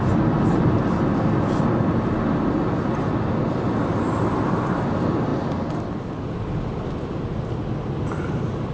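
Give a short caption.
Steady road noise of a car driving, heard inside the cabin.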